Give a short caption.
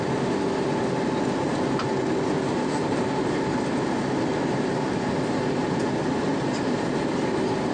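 Airbus A320-232 in flight, heard inside the cabin by the wing: a steady rush of air and the drone of its IAE V2500 turbofan, with a few faint steady engine tones held throughout.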